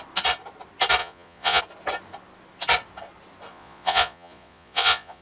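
Hammer tapping a metal drift held on a bearing, driving it into a BMX frame's bottom bracket shell: about a dozen sharp metallic taps at an irregular pace, each ringing briefly.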